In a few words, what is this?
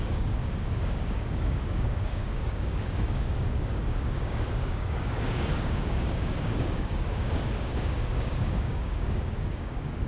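wind noise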